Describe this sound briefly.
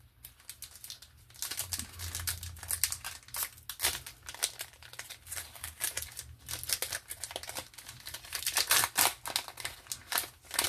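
Foil trading-card booster-pack wrapper crinkling and tearing as it is opened by hand: a steady run of irregular, sharp crackles.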